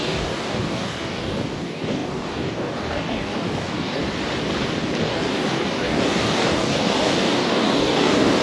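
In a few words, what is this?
ocean waves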